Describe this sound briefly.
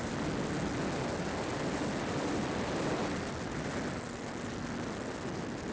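Electric motor and propeller of a small foam radio-controlled plane in flight, heard from an onboard camera right behind it: a steady whirring hum over a loud rushing noise.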